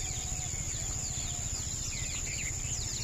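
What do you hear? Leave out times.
Many small birds chirping and calling in short, quick notes over a steady high-pitched insect drone, with a faint low rumble underneath.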